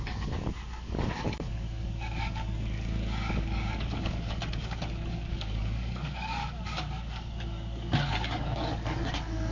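Diesel engines of a JCB backhoe loader and a tractor running steadily under load while the backhoe bucket scrapes and dumps soil, with scattered knocks and one sharp knock about seven and a half seconds in.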